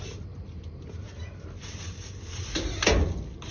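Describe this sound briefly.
Household movement noises in a small kitchen.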